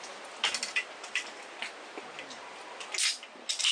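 Aluminium beer can handled on a wooden camp table: a few light clicks and taps, then two short, sharp hissing bursts near the end.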